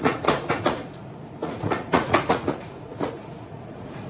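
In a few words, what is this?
cooking pot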